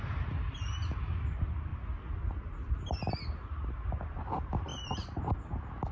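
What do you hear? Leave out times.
Water rail calling from the marsh.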